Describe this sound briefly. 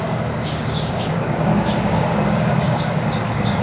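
A motor vehicle's engine running steadily.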